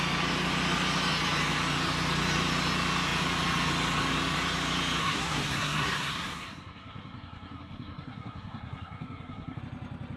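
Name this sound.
sawmill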